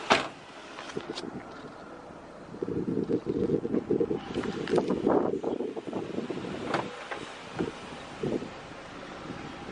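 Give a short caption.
Wind rumbling on the microphone, broken by several sharp clunks and knocks.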